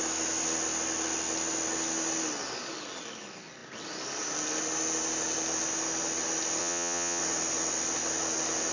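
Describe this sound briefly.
Electric mini chopper grinding whole spices that are still coarse into a fine masala powder, its motor running steadily with a high whine.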